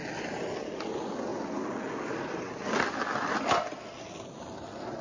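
Skateboard wheels rolling over smooth concrete. About three seconds in, the trucks slap onto a curb and grind along it, with a second hard hit a moment later, in a slappy grind attempt. The board then rolls on.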